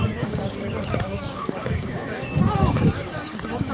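Players and onlookers shouting across an open football pitch during play, with a few short knocks among the calls.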